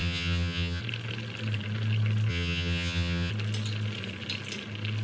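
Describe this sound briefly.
Water boiling hard in a pot of sweet potato chunks, a steady bubbling hiss over a low hum.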